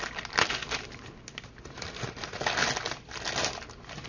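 Plastic packaging crinkling and crackling in irregular bursts as it is worked open by hand.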